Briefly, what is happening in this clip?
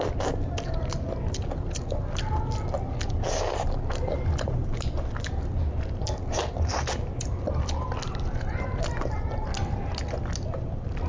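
Close-miked eating sounds of rice and mutton curry eaten by hand: wet chewing and lip-smacking with many sharp mouth clicks.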